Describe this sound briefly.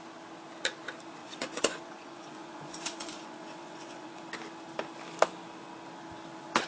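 Irregular small clicks and taps of laptop internals being handled as the graphics card module is taken out.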